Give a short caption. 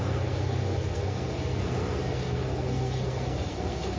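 Elevator running: a steady low hum and rumble from its drive, with a few faint clicks.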